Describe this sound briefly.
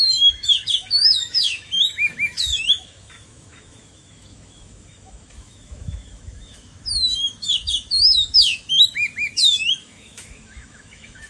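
Oriental magpie-robin singing.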